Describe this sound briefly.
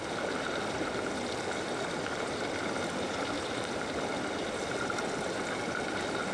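A river flowing steadily.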